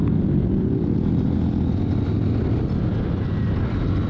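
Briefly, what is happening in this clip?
Honda CB150F motorcycle's single-cylinder engine running while riding, its note shifting up and down with the throttle, over a steady rush of wind and road noise.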